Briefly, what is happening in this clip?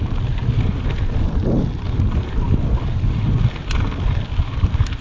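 Wind buffeting the microphone as a mountain bike rolls along a dirt road, with the rumble of the tyres on the rough surface and a few sharp clicks from the bike rattling over bumps.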